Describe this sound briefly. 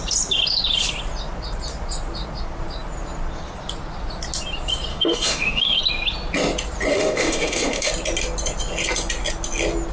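Birds chirping on and off in the background, with a few sharp clicks and taps from small metal utensils and a tiny aluminium pan being handled.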